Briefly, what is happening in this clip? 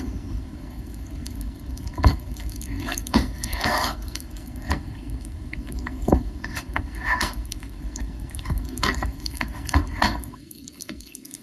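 Metal spoon stirring and mashing rice into leftover spicy noodle sauce in an instant noodle cup, with quick scrapes and clicks against the cup.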